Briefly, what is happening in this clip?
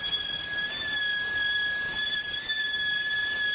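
Electric orbital sheet sander running, a steady high-pitched motor whine over the hiss of its pad scrubbing a plywood surface.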